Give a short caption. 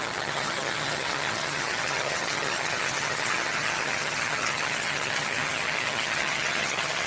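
Steady rushing of floodwater from a desert flash flood.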